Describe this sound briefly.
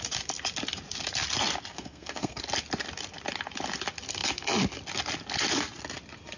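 Cellophane wrapper of a cello pack of basketball cards being torn and peeled open by hand: a run of irregular crinkling and tearing crackles.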